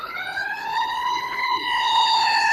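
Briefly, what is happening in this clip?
Fire engine siren wailing in repeated sweeps, each a quick rise and a long fall, louder as the truck approaches.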